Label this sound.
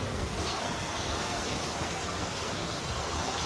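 rain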